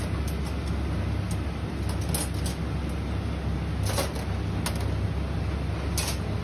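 Steady low rumble of commercial kitchen equipment, with scattered short clicks and scrapes as raw mutton pieces are pushed onto long metal skewers.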